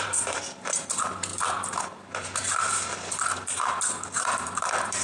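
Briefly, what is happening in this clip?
Fingers working thick, wet clay paste on a steel plate: many small clinks and scrapes against the metal, with sticky, squelching eating sounds.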